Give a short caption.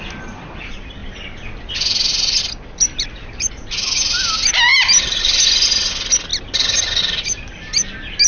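Parrots squawking and chirping.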